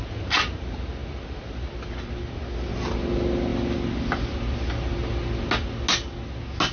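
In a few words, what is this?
cordless driver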